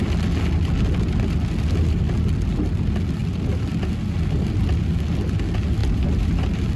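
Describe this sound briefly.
Heavy rain falling on a moving car, heard from inside the cabin over a steady low rumble of road and engine.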